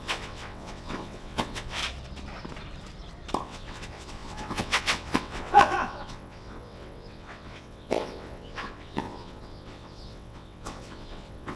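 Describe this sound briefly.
Tennis rally on a clay court: rackets striking the ball and the ball bouncing, heard as a string of sharp, irregularly spaced pops.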